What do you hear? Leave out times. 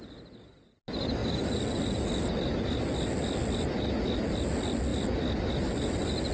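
Crickets chirping in a fast, steady trill.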